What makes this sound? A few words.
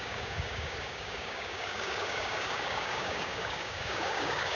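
waves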